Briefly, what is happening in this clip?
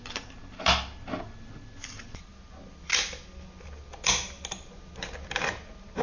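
Small magnetic balls clicking and snapping together as a ball structure is pulled apart and reshaped by hand, with irregular sharp clicks and several longer rattles of balls sliding and clattering against each other.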